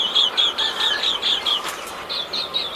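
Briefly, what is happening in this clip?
Green bee-eaters calling.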